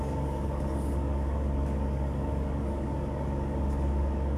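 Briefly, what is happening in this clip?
A steady low mechanical hum, like a motor running, with a few faint rustles as dry hay is handled.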